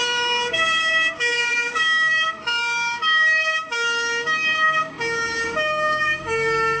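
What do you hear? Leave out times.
Two-tone sirens (Martinshorn) of German fire engines on an emergency run, alternating between a high and a low note.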